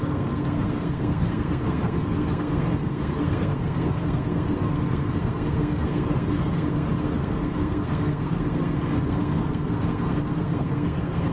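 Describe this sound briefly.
V36 diesel locomotive running steadily under way, heard from the cab.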